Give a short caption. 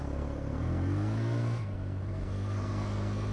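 Four-wheeler (ATV) engine pulling away from idle.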